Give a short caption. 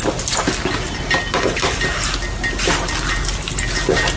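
Close-miked ice ASMR.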